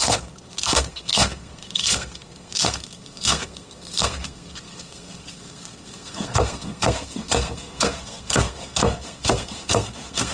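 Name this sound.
knife chopping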